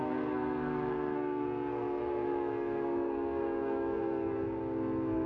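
Federal Sign & Signal 3T22 three-tone outdoor warning siren sounding its Hi-Lo test signal: a loud, steady multi-tone chord whose pitch sags slightly lower over the few seconds.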